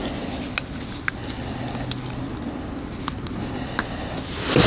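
Scattered clicks, light knocks and small rattles of a freshly caught perch being unhooked from a rattlin lure by hand, with a cluster of louder clicks and rustling near the end.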